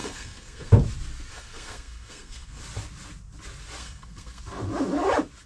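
Fabric rustling and rubbing as a bag is handled, with a single thump about a second in and a louder stretch of rustling around five seconds in.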